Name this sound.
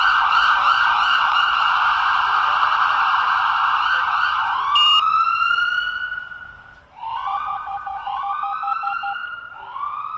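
siren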